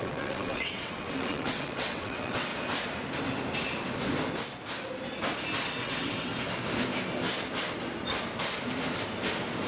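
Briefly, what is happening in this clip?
Freight train of covered hopper wagons rolling past: a steady rumble of wheels on rail with repeated clacks over the rail joints, and several brief high-pitched wheel squeals.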